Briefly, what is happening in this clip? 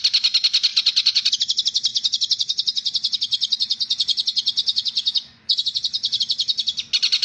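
Long-tailed shrike (cendet) singing a fast, continuous stream of high chattering notes.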